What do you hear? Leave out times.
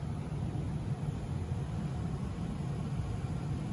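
Johnson Controls / Unitary Products residential gas furnace running, a steady low hum from its inducer motor and lit burners.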